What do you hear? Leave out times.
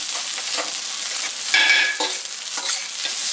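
Fried rice sizzling in a stainless steel wok as a metal spatula stirs and scrapes it, with frequent clinks and scrapes of the spatula against the pan. Late on there is one louder, ringing metal scrape.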